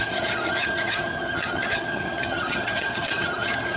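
Wooden sticks clicking and knocking together as they are handled on the ground, with one sharp knock about three seconds in. A steady high-pitched tone runs underneath.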